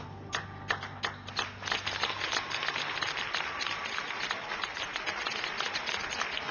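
Audience applauding: a few separate claps at first, building about one and a half seconds in into steady, dense applause.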